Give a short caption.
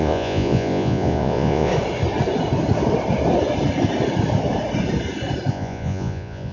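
Diesel-hauled passenger train passing close by.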